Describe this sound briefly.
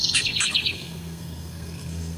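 Birds calling.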